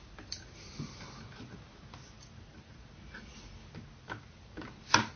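A handful of faint, sharp clicks from small phone parts being handled as the iPhone 7 Plus display's flex-cable connectors are pressed onto the logic board, the loudest about five seconds in, between them near silence.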